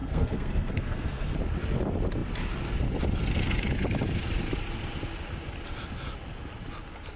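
Wind buffeting the microphone of a camera riding along on a moving bicycle, a loud, steady rumble that eases off over the second half.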